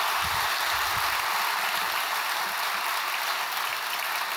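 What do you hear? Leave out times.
A large audience applauding.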